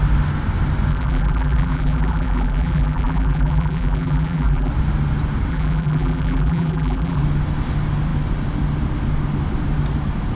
UniGardening HU Adlershof, Newtonstraße, Berlin, Germany - Noise pollution by chemistry building at uni gardening
Sitting on a bench in front of the green house with right ear to the chemistry building and left ear facing to the street.
Recorder: Tascam DR-05